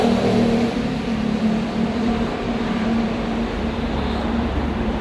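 Street traffic: a vehicle engine running with a steady low hum over a general rumble, the hum dropping away near the end.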